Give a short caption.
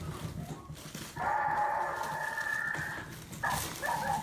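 Maltese puppies whining.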